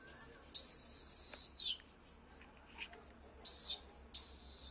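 A bird of prey giving high, shrill whistled calls: two of about a second each with a short one between, each dropping in pitch at its end.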